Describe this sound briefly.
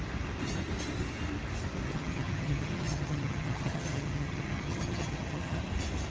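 Freight train cars, mostly tank cars, rolling past at steady speed: a continuous low rumble of steel wheels on rail, broken by irregular sharp clicks and brief squeals from the wheels.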